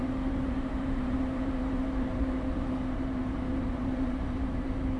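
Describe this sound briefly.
A JR E231 series electric train (motor car MoHa E230-560, non-retrofitted Mitsubishi IGBT-VVVF equipment) running at speed, heard on board.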